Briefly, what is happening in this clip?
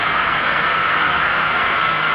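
Toyota GT86 driving along at a steady pace, heard through a low exterior-mounted camera: a loud, steady rush of tyre and wind noise with the flat-four engine's even hum underneath.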